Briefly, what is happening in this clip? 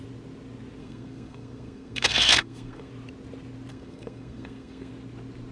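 Dog harness being handled and fastened over a steady low room hum.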